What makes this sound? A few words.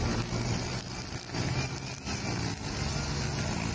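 brush cutter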